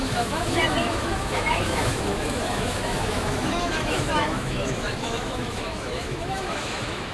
saint remy de provence, market
On the weekly market in between the market stalls that are distributed all over the street and square. The sound of the general atmosphere and a whistling marketeer.
international village scapes - topographic field recordings and social ambiences
Saint-Rémy-de-Provence, France